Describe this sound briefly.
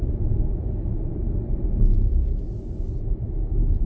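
Car driving on a city road: a steady low rumble of tyre and engine noise that swells and eases, with a few faint ticks.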